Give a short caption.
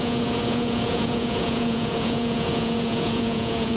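Twin electric motors and propellers of an RC airplane humming steadily, heard close up from a camera mounted on the plane, with air rushing past the microphone.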